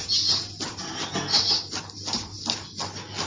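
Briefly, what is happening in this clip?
Cat confrontation with an irregular run of clicking or tapping sounds.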